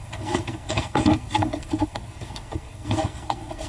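Handling noise from a handmade cardboard recipe box: paper divider cards moved inside it and the box tipped and turned, giving scattered light taps, knocks and rustles.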